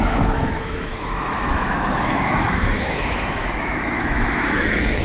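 Road traffic: a motor vehicle driving past, a steady rush of tyre and engine noise that swells and fades over several seconds.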